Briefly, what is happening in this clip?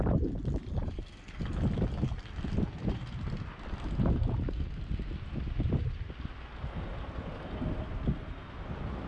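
Wind buffeting the camera's microphone in uneven gusts, a low rumble rising and falling throughout, over the general noise of a busy city street.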